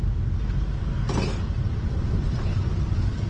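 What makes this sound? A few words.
cleaver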